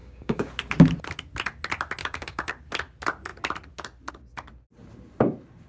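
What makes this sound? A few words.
footsteps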